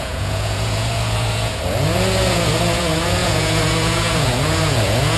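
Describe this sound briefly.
Power-equipment engine running on a tree-removal job.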